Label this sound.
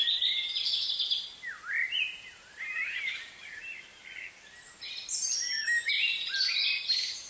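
bird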